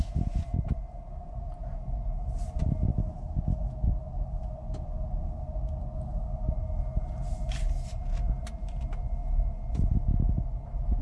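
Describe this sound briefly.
Car rolling slowly, heard from inside the cabin: a low tyre and road rumble with a steady mid-pitched hum throughout and a few dull low thumps.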